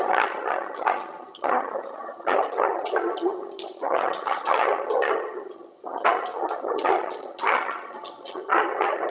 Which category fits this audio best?
Sound effects > Objects / House appliances